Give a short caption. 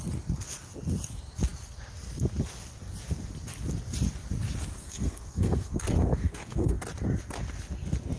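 Handling noise from a phone being carried and jostled: a low rumble with irregular knocks and clicks, some of them footsteps.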